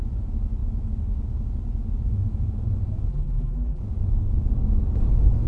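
A car driving on a freeway, heard from inside its cabin: steady low road and engine rumble, getting louder near the end.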